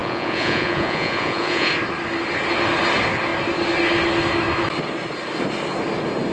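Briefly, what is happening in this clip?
Jet airliner's engines running loud and steady.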